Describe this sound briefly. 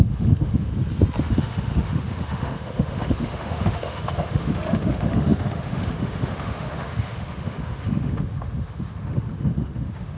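Dodge Ram 2500HD pickup's 5.7-litre gas V8 running as the truck drives across a gravel lot, heavily buffeted by wind on the microphone.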